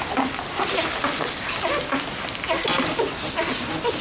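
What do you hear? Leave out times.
Newborn Welsh Springer Spaniel puppies nursing.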